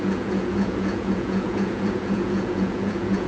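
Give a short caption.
Eggs and sugar being mixed by hand in a steel pot: soft wet churning with faint ticks, over a steady low hum with a fast regular pulse.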